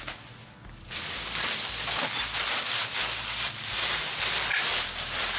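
Dry oak leaves rustling and crunching as two raccoons scramble and tussle through a deep leaf bed, starting about half a second in.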